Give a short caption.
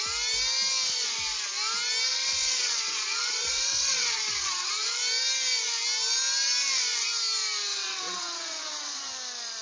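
Electric hand planer with a new blade, running as it is pushed along a wooden board.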